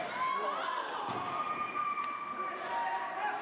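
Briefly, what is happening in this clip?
Ice hockey game sounds: voices shouting over the play, with sharp clacks and thuds of sticks, puck and boards.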